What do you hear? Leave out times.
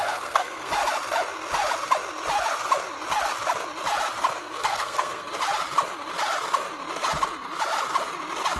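Electric motor and gears of a 1960s Alps battery-operated Fighting Bull tin toy running.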